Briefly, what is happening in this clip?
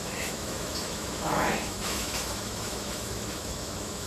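A plastic food bag being handled, with scattered rustles and short clicks over a steady low hum.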